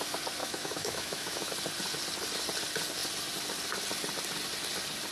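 Beef-skin (kikil) stir-fry, cooked down to a thick sauce with little liquid left, sizzling and crackling in a frying pan while a spatula stirs it, with a few sharp clicks of the spatula against the pan. The sizzle dies down slowly toward the end.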